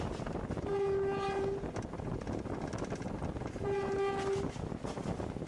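GE U15C diesel locomotive horn sounding two blasts of about a second each, a single steady tone, heard from inside the cab over the running locomotive and wheel noise.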